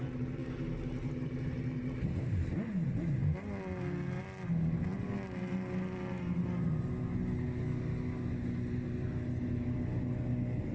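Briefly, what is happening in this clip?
Open-wheel racing car engines idling loudly and steadily.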